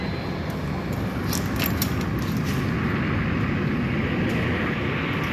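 A passing engine's rumble that swells over several seconds and then eases, with a few light clicks of the pet carrier's wire door being handled and a sharp knock near the end.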